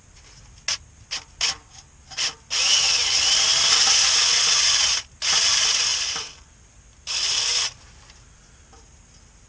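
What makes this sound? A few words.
drill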